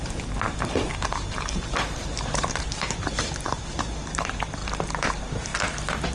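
Siberian husky gnawing a hard dried chicken-knot chew, with irregular crunches and clicks of teeth on the treat, one or two a second.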